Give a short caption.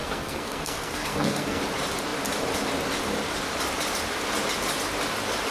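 Steady rain falling, a continuous hiss of many drops with occasional sharper splats of single close drops.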